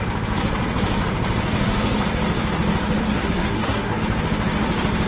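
Harbor Freight portable band sawmill's gas engine running steadily.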